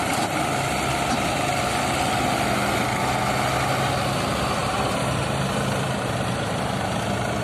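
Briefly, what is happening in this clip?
Tractor diesel engines running steadily.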